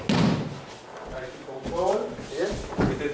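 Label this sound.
breakfall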